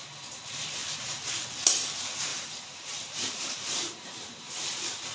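A steel spoon scrapes chicken mince stuffing into a slit green chilli while fingers press the filling in, giving soft, irregular rubbing and scraping. One sharp clink about one and a half seconds in, as the spoon is set down on the pan.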